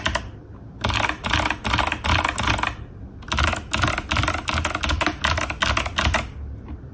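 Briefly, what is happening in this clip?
Typing test on a mechanical keyboard with clicky Kailh BOX Jade switches, in a BBOX60 case with MT3 keycaps.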